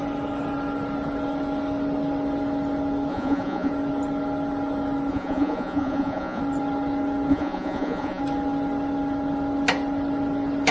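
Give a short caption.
Concrete pump truck's diesel engine running at a steady speed, a constant hum.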